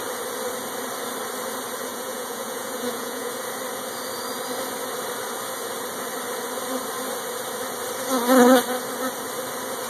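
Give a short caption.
Honey bees buzzing steadily around a hive entrance: a newly installed cutout colony settling into its hive.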